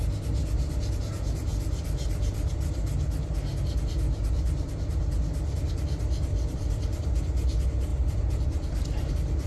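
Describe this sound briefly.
A steady low rumble with faint, irregular scratchy rubbing over it: a crinkled plastic food-colour tube being squeezed and its nozzle worked over the cake's icing.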